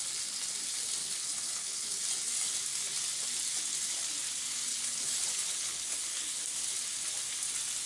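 Marinated chicken tikka pieces sizzling steadily on a very hot, lightly oiled cast iron griddle pan as they are laid down with tongs.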